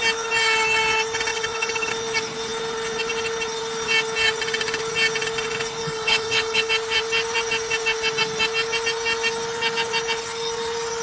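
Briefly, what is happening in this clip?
Small electric rotary tool (mini drill) engraving a stone slab. The motor gives a steady high whine, and the bit makes rapid scratchy ticking in short bursts as it cuts.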